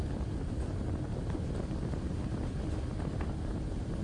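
Fishing boat's outboard motor running at speed with the boat on plane, a steady deep rumble mixed with wind noise on the microphone.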